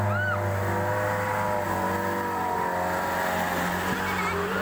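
Light dump truck's diesel engine running steadily as the truck drives through floodwater, its pitch drifting slightly, with water churning around the wheels.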